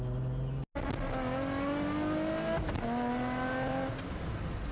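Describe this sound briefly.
Nissan 350Z's 3.5-litre V6 heard from inside the cabin under hard acceleration.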